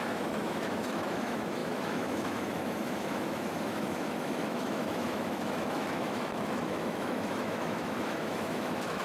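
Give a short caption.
Freight train heard from aboard a moving car: the steady rumble and rattle of steel wheels rolling on rail, with a few scattered clicks from the rail joints.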